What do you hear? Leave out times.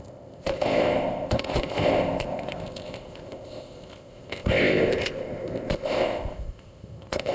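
Arsenal SGL 31-94 AK-74-pattern rifle in 5.45x39 firing loud shots in quick strings of several rounds.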